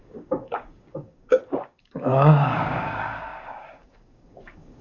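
A man swallowing several gulps of beer from a glass, then letting out a long breathy 'ahh' after the drink that starts suddenly about two seconds in and fades away.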